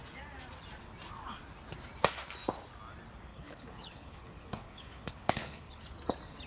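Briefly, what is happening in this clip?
Sharp, irregular cracks of cricket balls being struck and hitting nets in surrounding practice nets, about seven in all.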